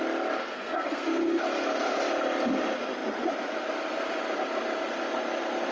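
Steady riding noise of a Yamaha R15M motorcycle in traffic, picked up by the rider's wireless microphone: a thin, even hum of engine and wind with no deep bass. A brief low thump comes a little under two and a half seconds in.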